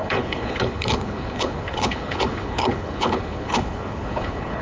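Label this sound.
ratchet wrench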